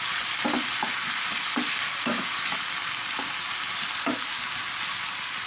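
Pork, onion, garlic and tomato sizzling steadily in hot oil in a frying pan, while a wooden spatula stirs and knocks against the pan about seven times at an uneven pace.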